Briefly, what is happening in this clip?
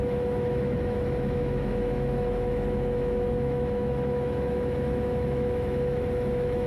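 Ferry boat engine running steadily while under way: a constant drone with a steady whine over it, unchanging throughout.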